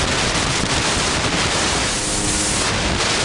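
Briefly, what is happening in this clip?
Heavy wind buffeting on a helmet-mounted camera's microphone.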